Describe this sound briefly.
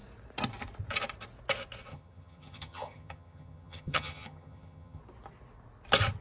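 British shorthair kittens' claws scratching and clicking on the wooden sides of their nest box, with short kitten meows now and then.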